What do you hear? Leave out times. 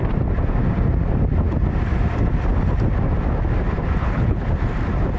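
Steady wind noise rushing over the microphone of a bike-mounted camera on a road bike riding at race speed in a pack, with road noise from the tyres beneath.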